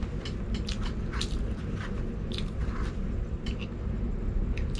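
A person chewing and biting crispy fried chicken, with irregular short crunchy clicks from the breading scattered throughout.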